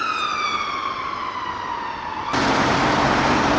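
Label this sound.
siren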